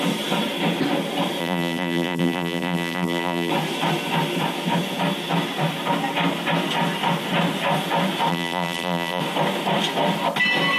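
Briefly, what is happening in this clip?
Steam locomotive CPR 2024, a 4-4-0, working past with its coaches.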